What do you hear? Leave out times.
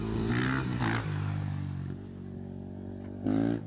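Motorcycle engine revving over and over, its pitch rising and falling, broken by two sudden short drop-outs.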